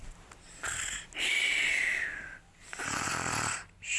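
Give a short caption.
Two drawn-out mock snores made by a person, each a rasping breath ending in a falling whistle.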